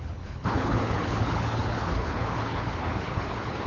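Steady outdoor street ambience, an even continuous rush, cutting in abruptly about half a second in after a quieter start.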